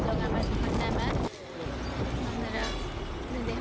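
Road and wind noise from a moving vehicle, cut off suddenly about one and a half seconds in. A quieter vehicle hum with voices follows.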